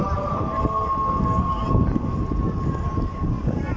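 Adhan (Maghrib call to prayer) sung by the muezzin over the mosque's loudspeakers, holding one long note that fades out near the end, over a low background rumble.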